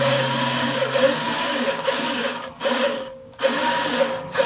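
A low string on a Martin DCPA5 acoustic guitar rings out and dies away about a second in. A whirring mechanical noise with a wavering hum follows and cuts out briefly a few times.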